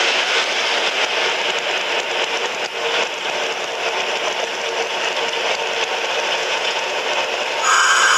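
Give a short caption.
A DA-class diesel locomotive's running noise, a steady rush of wheels, rails and engine, heard thin and without bass as it plays back through a screen's speaker.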